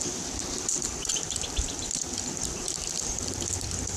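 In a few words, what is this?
sleet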